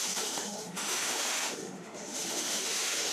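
Clear plastic wrapping crinkling and a satin silk saree rustling as the saree is pulled out and unfolded, in several uneven bursts with a short pause near the middle.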